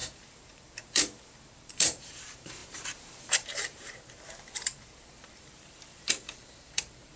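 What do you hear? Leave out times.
Round plastic coin capsules clicking as they are picked up and set down on a shop counter.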